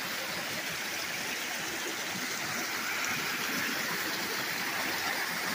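Small mountain creek running steadily over rocks, a continuous rushing and burbling of shallow water.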